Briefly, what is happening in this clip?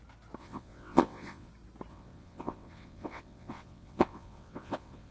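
Tennis ball being hit back and forth in a baseline warm-up rally: sharp pops of the ball off the racquet strings, with fainter pops of bounces between.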